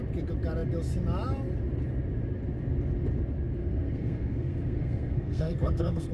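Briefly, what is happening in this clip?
Truck cab at road speed: a steady low rumble of engine and road noise. Short stretches of an indistinct voice come and go over it.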